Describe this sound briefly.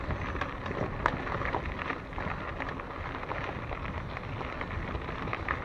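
Mountain bike rolling along a dirt singletrack: tyre noise on the dirt with a steady stream of small rattles and clicks from the bike over bumps.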